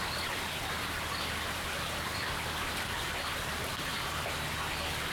Soundscapes > Urban
2025 04 22 13h07 Gergueil Rain XY
Subject : Garden ambience of rain in Gergueil. Date YMD : 2025 04 22 13h07 Location : Gergueil France. Hardware : Zoom H2n XY mode. Weather : Raining, little to no wind. Processing : Trimmed and Normalized in Audacity.
Zoom, outdoor, Xy, April, raining, cote-dor, Rain, H2n, Gergueil, 2025, ambience